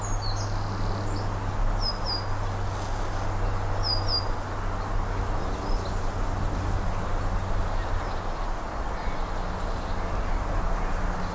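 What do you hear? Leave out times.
Steady low wind rumble and waterside ambience, with small birds chirping now and then.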